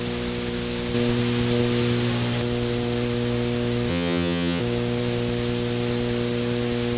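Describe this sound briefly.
Steady electrical mains hum with several even tones over a faint hiss.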